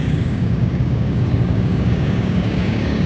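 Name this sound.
motor scooter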